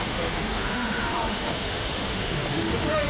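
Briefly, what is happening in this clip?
Water from a large marble fountain's jets splashing steadily into its basin, under the indistinct chatter of a crowd.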